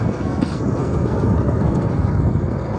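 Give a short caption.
Motorcycle ridden slowly over a rough gravel lane.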